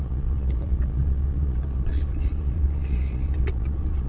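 Steady low rumble inside a car, with a few small clicks and a short rustle about two seconds in from a plastic drink bottle being sipped from and lowered.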